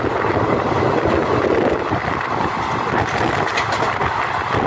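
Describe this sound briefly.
Passenger train coaches running at speed, heard from an open door.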